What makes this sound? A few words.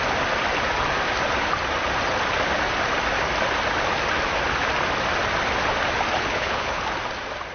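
water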